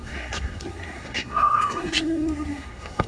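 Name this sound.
child voice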